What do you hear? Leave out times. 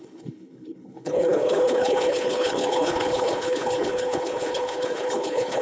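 Domestic electric sewing machine stitching a seam through a waistband with stretched elastic.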